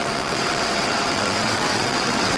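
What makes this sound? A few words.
road traffic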